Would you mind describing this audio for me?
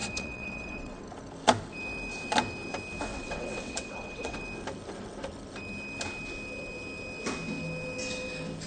russian atm usage